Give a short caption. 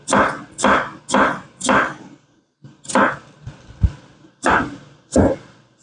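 Chef's knife dicing an onion on a wooden cutting board.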